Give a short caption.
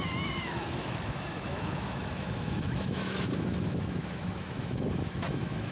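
Wind buffeting the microphone over engine and road noise from riding in the open along a road: a steady, uneven low rumble.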